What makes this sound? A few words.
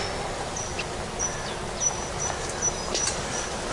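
clicks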